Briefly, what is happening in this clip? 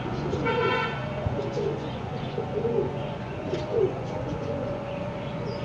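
Domestic pigeons cooing, many short low coos overlapping throughout.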